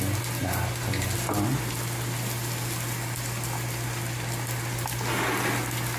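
Beaten egg sizzling gently as it sets in a rectangular egg-roll pan over a gas flame, over a steady low hum; the sizzle swells briefly about five seconds in.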